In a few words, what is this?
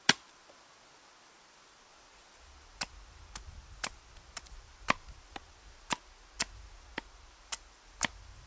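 axe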